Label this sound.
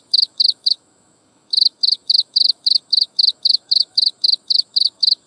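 insect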